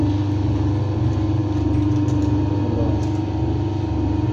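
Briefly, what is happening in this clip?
Fish bone separator machine running with a steady motor hum as fish is fed against its drum, with a few faint clicks.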